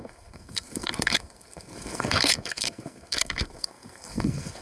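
Spruce branches and twigs crackling and brushing in irregular bursts as someone forces a way on foot through a dense, uncleared young spruce plantation, the branches scraping right past the camera.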